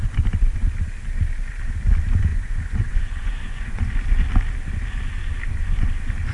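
Wind buffeting the microphone of a bicycle-mounted camera on a fast downhill ride: a loud, irregular low rumble with frequent short jolts.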